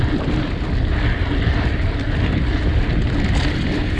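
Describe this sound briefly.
Wind rushing over the microphone of a mountain bike's on-board camera, mixed with knobby tyres rumbling and rattling over a dirt forest trail at speed. A few sharp knocks come from bumps early on.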